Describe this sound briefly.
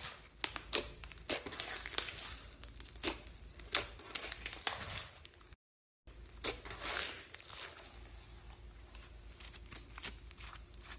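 Clear slime mixed into glitter slime being pressed, folded and stretched by hand, giving irregular sticky crackles and pops.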